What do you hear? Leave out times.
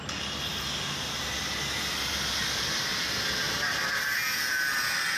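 Road traffic on a city street.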